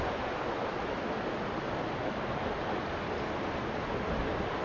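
Rushing water of a mountain stream, a steady, even rush with no breaks.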